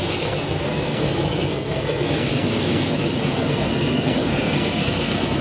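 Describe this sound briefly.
Long freight train hauled by diesel locomotives running past, a loud steady mix of engine rumble and rolling noise.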